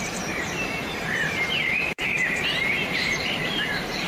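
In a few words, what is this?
bird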